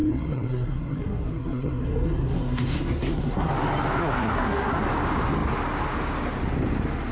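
City bus in motion, heard from inside the passenger cabin: a steady low rumble of the drive and the road. A hissing rush comes in about halfway through and fades near the end.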